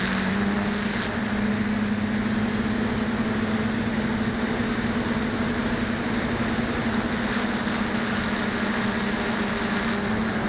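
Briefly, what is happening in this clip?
DJI F450 quadcopter's electric motors and propellers buzzing loudly and steadily, heard from the camera on board the drone.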